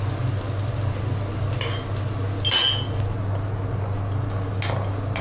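Steel kitchen utensils clinking about five times against a pan or containers. The loudest clink comes about three seconds in and rings briefly. A steady low hum runs underneath.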